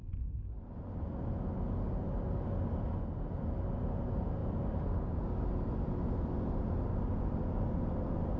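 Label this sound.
car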